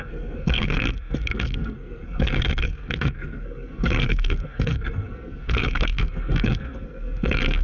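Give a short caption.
Racing shell being sculled at a steady hard pace.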